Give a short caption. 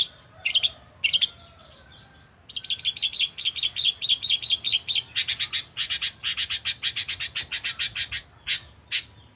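Caged long-tailed shrike (cendet) singing loudly: runs of single sharp chirps alternating with long, dense chattering rattles, mixing in mimicked calls of other birds such as the Eurasian tree sparrow.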